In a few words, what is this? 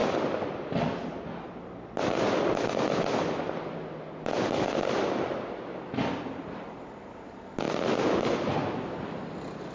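fireworks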